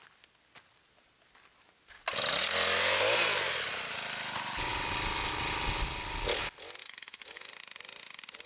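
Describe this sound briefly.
Petrol-powered star picket driver.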